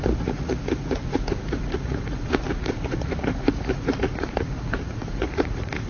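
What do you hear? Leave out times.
Guinea pigs chewing corn kernels and hay.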